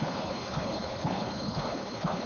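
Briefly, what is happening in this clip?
Valley Railroad 2-8-2 steam locomotive No. 40 standing with steam up, hissing steadily.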